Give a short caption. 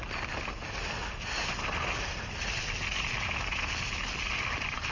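Mountain bike descending at speed over mud, dirt and patchy snow. Wind buffets the microphone and the tyres roll and rattle over the rough ground, with scattered knocks from bumps.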